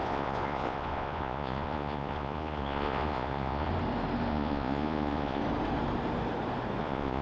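Heavy city traffic with a truck passing close by: engine and tyre noise, its engine note shifting as it goes. A short sharp sound comes near the end, then the noise drops off suddenly.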